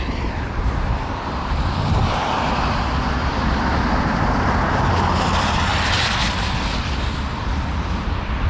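Street traffic at an intersection: a car passes by, its tyre noise swelling to a peak about five and a half seconds in and fading away, over a steady low rumble of road noise.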